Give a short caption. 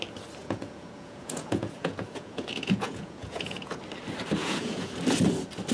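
A cardboard gatefold LP jacket and its paper inserts being handled.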